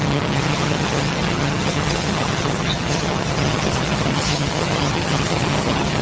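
Strong wind buffeting the microphone: a loud, steady rush of noise, heaviest in the low end, with a few faint brief rustles.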